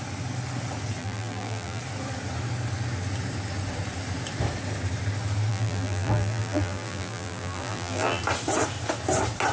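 Masala mixture sizzling in a pan over a high flame, under a steady low hum. From about eight seconds in, a spoon knocks and scrapes against the pan again and again as the mixture is stirred and mashed.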